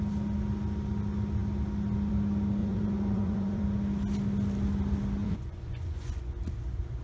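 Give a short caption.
A steady, low motor hum, the sound of an engine running.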